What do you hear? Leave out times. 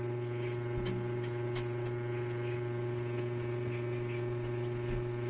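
Steady electrical hum, a low drone with a stack of higher overtones above it, with a few faint small clicks.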